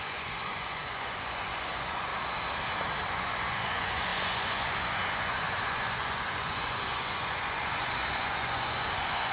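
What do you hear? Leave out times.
Boeing 747's four jet engines running at taxi power.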